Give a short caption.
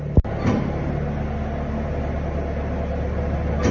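Mixer feeder wagon running steadily as it drives along the feed passage putting out the cows' feed, a low mechanical hum.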